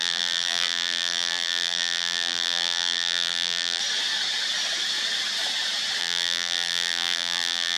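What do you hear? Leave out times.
Steady high-pitched drone of forest insects.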